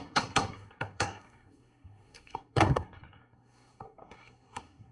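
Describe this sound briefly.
Knocks and scrapes of an air compressor's aluminum pump-and-motor assembly being slid into its plastic housing and handled on a workbench. The sounds are scattered.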